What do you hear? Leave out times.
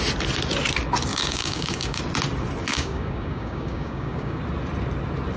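Black Gorilla duct tape pressed onto and peeled off a masked plywood round, lifting small pieces of vinyl transfer masking during weeding.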